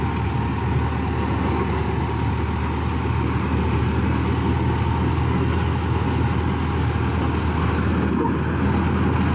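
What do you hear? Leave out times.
Motor grader's diesel engine running steadily while the machine grades, with soil and gravel scraping under its blade.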